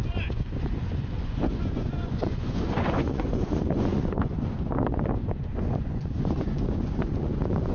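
Heavy wind buffeting a moving camera's microphone as a low, steady rumble, with faint voices at times.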